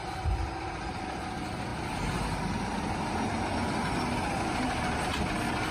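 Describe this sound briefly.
Automated side-loader garbage truck running close by.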